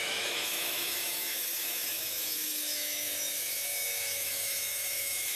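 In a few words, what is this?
miter saw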